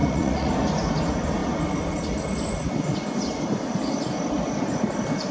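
Airbus A321-200's twin turbofan engines at takeoff thrust: a steady deep roar as the airliner rolls down the runway, easing slightly as it moves away.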